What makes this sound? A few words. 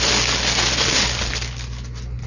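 plastic bag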